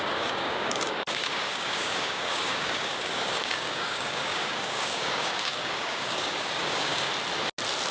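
A big string of firecrackers going off: a loud, dense, unbroken crackle of rapid bangs.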